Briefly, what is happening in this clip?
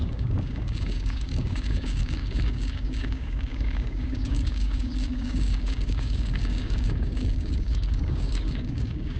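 Bicycle ridden along a canal towpath: steady tyre rumble with constant small rattles and clicks from the bike and surface, under a heavy low rumble of wind and vibration on the camera's microphone.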